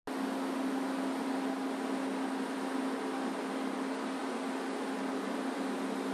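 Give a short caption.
Steady drone of a paint booth's ventilation with a low hum.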